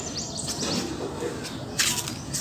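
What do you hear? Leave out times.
Small birds chirping in quick runs of short high calls, with scattered sharp clicks.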